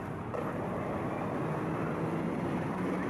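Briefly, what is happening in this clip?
Skateboard wheels rolling over street pavement.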